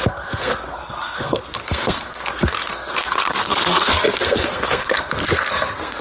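Handling noise from a phone held close: fingers rubbing over and knocking against its microphone, with scattered sharp clicks and a longer stretch of rustling in the middle.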